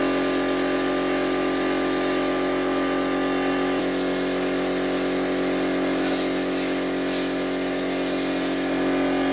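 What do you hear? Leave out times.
Air compressor running with a steady hum.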